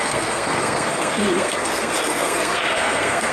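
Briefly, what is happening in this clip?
Steady rush of a shallow river running over stones, with three short low calls over it.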